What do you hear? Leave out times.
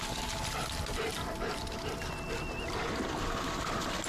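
Dogs splashing through shallow water, a busy patter of splashes and trickling.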